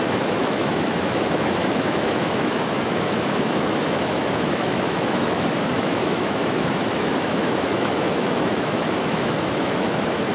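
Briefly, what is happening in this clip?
Floodwater rushing across a road: a steady, loud rush of fast-flowing water.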